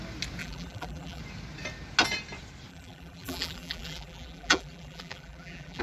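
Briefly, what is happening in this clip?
Steel bar knocking and scraping at the mould of a fresh thermite rail weld, breaking it away.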